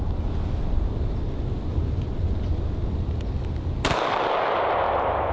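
Wind rumbling on the microphone, then a single Glock 19 9 mm pistol shot about three and a half seconds in, its report trailing off over nearly two seconds.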